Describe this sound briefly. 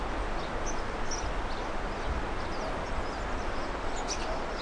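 Steady outdoor ambience, an even rushing hiss, with faint short high chirps now and then.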